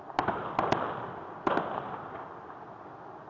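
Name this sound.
fireworks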